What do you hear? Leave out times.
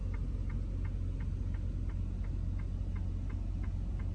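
Semi-truck diesel engine idling, a steady low rumble.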